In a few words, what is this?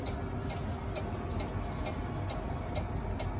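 cuckoo clock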